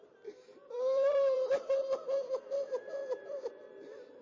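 A man weeping aloud in grief close to a microphone: after a quiet first second comes a long, high held wail, then short broken sobs in quick succession.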